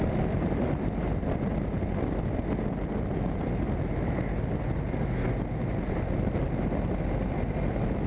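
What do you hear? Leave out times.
Steady low rumble of a vehicle driving along a road, picked up by a camera mounted low on the vehicle: mixed road, wind and engine noise.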